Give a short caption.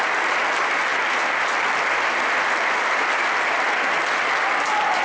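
Audience applauding steadily.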